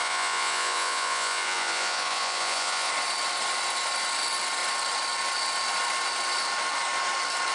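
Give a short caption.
Phase converter humming.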